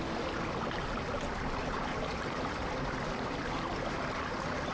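Shallow water running steadily along a concrete irrigation channel and splashing over a small drop, at its usual calm flow.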